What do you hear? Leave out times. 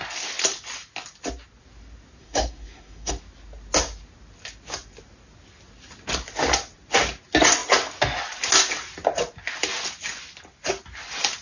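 Slime being kneaded and mixed by hand, with irregular bursts of sticky crackling and popping and short pauses between them.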